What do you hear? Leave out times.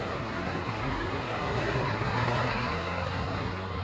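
Scania tractor unit's diesel engine running as the truck rolls slowly past at close range.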